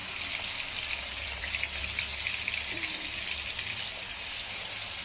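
Spice-marinated fish pieces sizzling as they shallow-fry in hot oil in a kadhai: a steady hiss with small crackles.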